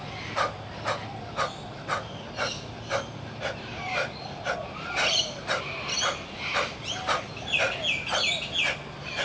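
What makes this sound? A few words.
breathing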